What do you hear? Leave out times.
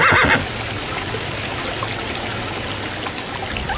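Horse whinnying.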